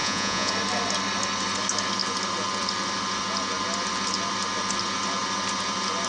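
Small electric screw oil press running steadily while pressing flaxseed: a constant machine hum with scattered small clicks.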